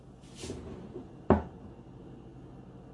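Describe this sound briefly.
Kitchenware being handled on a wooden counter: a few sharp knocks and clinks of a glass coffee mug and a steel milk-frothing pitcher.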